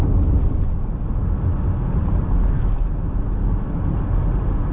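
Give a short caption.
Steady engine and tyre noise of a car driving, heard from inside the cabin: a constant low rumble with a faint hum.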